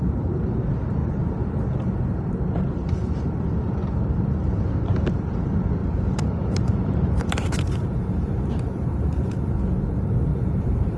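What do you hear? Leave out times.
Steady low rumble of road traffic and a long freight train passing in the distance, broken by a couple of sharp clicks.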